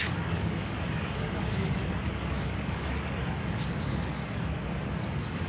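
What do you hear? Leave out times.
Outdoor ambience: a steady high-pitched insect drone over a low rumble.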